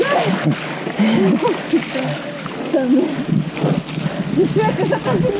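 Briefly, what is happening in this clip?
Mountain bike tyres splashing through mud and puddles on a wet trail.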